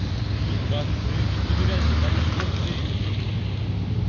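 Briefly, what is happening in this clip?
Road traffic close by: car and light-van engines running.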